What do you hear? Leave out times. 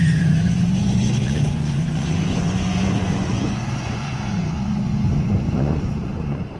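Two pickup truck engines idling.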